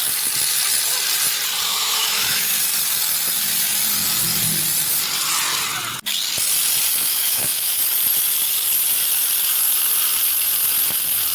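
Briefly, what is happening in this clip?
Electric angle grinder with an abrasive disc sanding rust and old paint off a steel motorcycle swing arm, running loudly and steadily.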